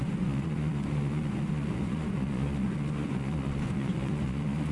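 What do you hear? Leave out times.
Steady low hum and rush inside the passenger cabin of an Airbus A320-214, its CFM56 engines and air systems running at a constant setting.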